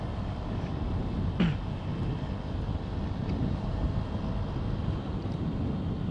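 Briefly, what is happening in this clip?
Motorcycle engine running steadily while riding, with wind rushing over the microphone.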